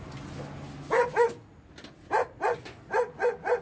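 A house dog barking at strangers coming up to its home, seven sharp barks: two about a second in, then a quick run of five in the second half.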